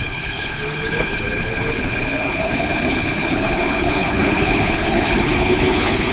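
Athens Metro second-generation electric train pulling out of the station, its traction motors whining in rising tones as it speeds up over a growing rumble of wheels on rail. A single sharp click sounds about a second in.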